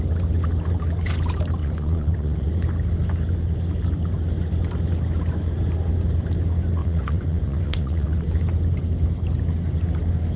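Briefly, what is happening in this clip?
Steady low drone, with scattered light clicks from a spinning reel and rod as a lure is cast and reeled back in.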